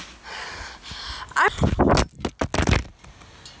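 Phone handled right against its microphone as its case comes apart: a cluster of loud knocks and scraping in the middle, then quiet.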